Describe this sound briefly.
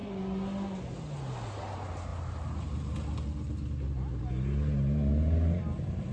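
Subaru Impreza rally car's flat-four engine accelerating hard out of a gravel corner and away, its pitch climbing and dropping sharply at each gear change.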